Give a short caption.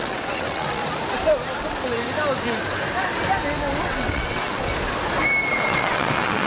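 Busy outdoor crowd ambience: many voices talking at once over a steady background rumble.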